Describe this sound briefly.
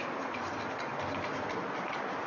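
Irregular light clicks and taps from homemade nunchaku being swung and caught, the sticks knocking against each other and the hand, over a steady faint hiss.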